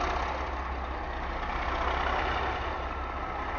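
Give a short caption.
Class 37 diesel locomotive running light, its V12 diesel engine giving a steady low drone.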